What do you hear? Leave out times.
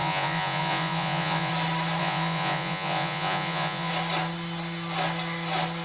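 Thermomix running at its top blending speed (speed 10), grinding fresh curry paste ingredients with oil and water.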